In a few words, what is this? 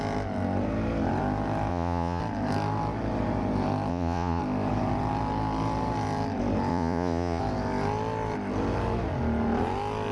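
ATV engine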